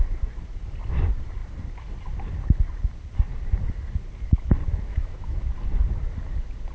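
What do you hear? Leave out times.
Footsteps wading through shallow water, sloshing irregularly with each stride.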